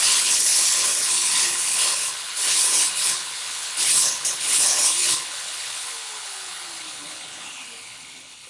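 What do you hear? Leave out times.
Handheld electric power tool working wood. A few scattered knocks come first.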